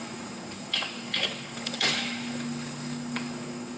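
A few sharp metallic clicks from a socket wrench torquing the derby cover screws on a Harley-Davidson primary cover to 9–10 ft-lb: three within about a second, the last the loudest with a brief ring, then one faint click later.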